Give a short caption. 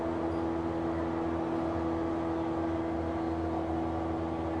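JNR 185 series EMU running at speed, heard at the gangway between cars. Its MT54 traction motors give a steady whine that sinks slightly in pitch.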